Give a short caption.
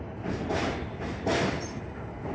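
New York City subway L train rolling slowly along the platform.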